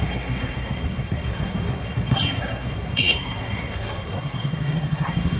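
A motor vehicle engine running steadily close by, with a fast even low pulse. Two short high-pitched sounds cut in over it a little past the middle.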